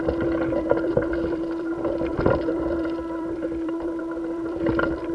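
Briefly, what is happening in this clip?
A steady mechanical hum, heard through a camera mounted on a spacesuit during a spacewalk, with irregular knocks and rubbing as the suited astronaut moves and handles the station's structure.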